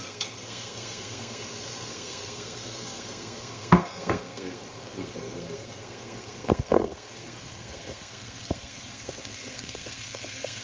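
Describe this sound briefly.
Chopped chicken breast and fajita peppers and onions sizzling in a frying pan.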